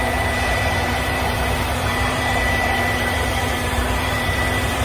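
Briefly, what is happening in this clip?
Handheld hair dryer running steadily, blowing wet acrylic paint across a canvas: a rush of air with a thin high whine over it.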